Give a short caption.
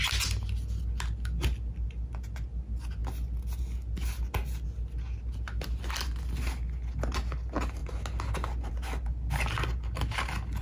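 A small cardboard box of playing cards being torn open and handled: tearing, crinkling and scraping of card and paper in scattered bursts.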